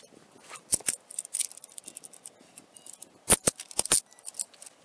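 Metal handcuffs being snapped onto a suspect's wrists: sharp metallic clicks and jangling, two about a second in and a quick run of four around three and a half to four seconds in, over clothing rustling against the body camera.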